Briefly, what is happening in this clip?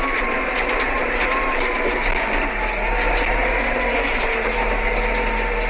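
Small tractor's engine running steadily as it drives, heard from the driver's seat.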